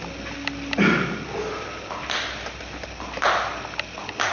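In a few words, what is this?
table tennis ball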